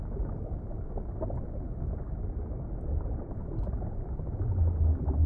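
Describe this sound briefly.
Underwater ambience.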